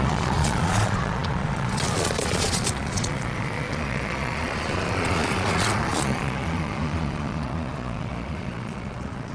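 Footsteps on pavement and the rustle of a hand-held phone as it moves around the vehicle, with scattered light clicks and one sharper click about two seconds in, over a low steady hum.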